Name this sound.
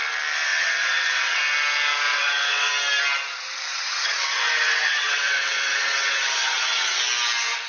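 angle grinder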